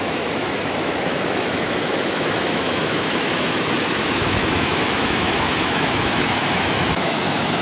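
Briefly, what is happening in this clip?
Water rushing over a stone river weir, a steady roar of falling water that grows louder throughout.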